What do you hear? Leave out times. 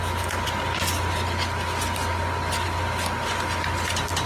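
Cardstock paper petals rustling and crackling in short, scattered bursts as hands press and curl them into a paper flower, over a steady low hum and a faint steady high tone.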